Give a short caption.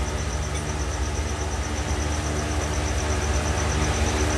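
Steady background noise with no speech: a low hum and hiss, with a faint, evenly pulsing high tone throughout.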